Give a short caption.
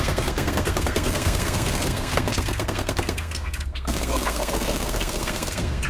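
Rapid automatic fire from Nerf foam-dart blasters in a firefight.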